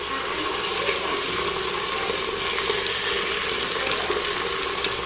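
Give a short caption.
Vegetables (peas, spinach, tomato) sizzling in butter in a steel cooker pot as beaten egg is poured over them for an omelette.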